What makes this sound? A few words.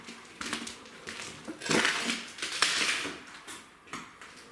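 footsteps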